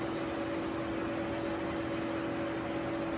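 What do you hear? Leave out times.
Steady mechanical hum of laboratory equipment: two constant low tones over an even, fan-like hiss.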